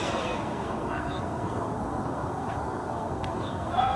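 A baseball bat cracking against the ball in one sharp hit at the start, then open-air ballfield noise with faint distant shouts.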